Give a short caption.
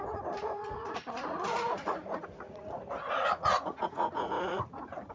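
Black Copper Marans hens and rooster calling, many short rising and falling calls one after another.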